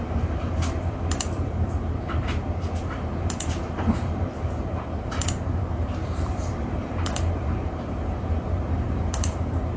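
Sharp clicks from a laptop's mouse or trackpad buttons, one every two seconds or so and once in a quick pair, as installer buttons are clicked, over a faint steady low hum.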